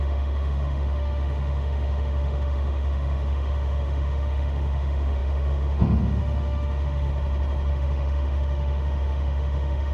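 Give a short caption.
Caterpillar C9 ACERT 8.8-litre six-cylinder diesel idling steadily.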